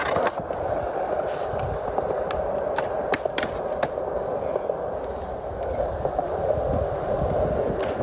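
Skateboard wheels rolling over smooth concrete: a steady, loud rumble with scattered sharp clicks, and a louder bump about eight seconds in.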